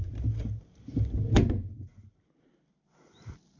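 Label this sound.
wheelie bin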